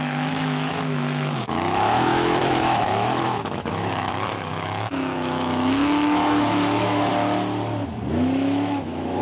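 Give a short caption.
Lifted mud trucks' engines revving hard through a mud pit, the pitch climbing and dropping with the throttle, with a rushing hiss of mud spray during the hardest pull. The sound changes abruptly several times as separate runs follow one another.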